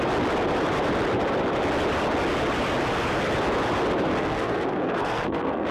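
Loud, steady rushing noise with no clear pitch, cutting off abruptly near the end.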